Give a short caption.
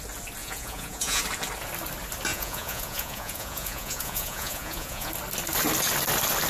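Fish and vegetable curry bubbling in an iron karahi over a wood fire, with a few sharp clicks along the way.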